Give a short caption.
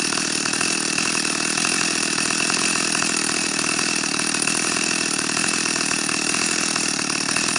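Stihl 028 AV Super two-stroke chainsaw engine idling steadily.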